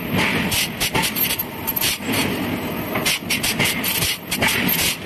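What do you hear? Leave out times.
Heavy forging work.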